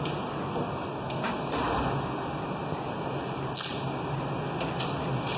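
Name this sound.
knock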